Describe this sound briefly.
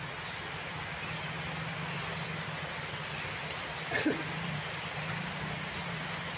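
Insects buzzing steadily.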